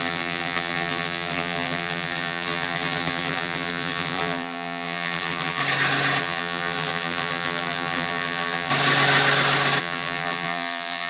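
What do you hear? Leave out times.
Wood lathe running while a gouge hollows the inside of a spinning maple crotch vessel: a steady motor hum under a rough, hissing cut.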